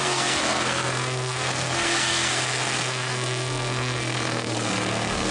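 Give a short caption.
Lifted mud-bog pickup trucks' big engines revving hard under load as they churn through a mud trench. The engine pitch steps and surges up and down.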